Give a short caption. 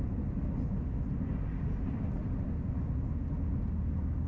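Puyuma Express tilting electric train running at speed: a steady low rumble of wheels and running gear on the rails, unbroken throughout.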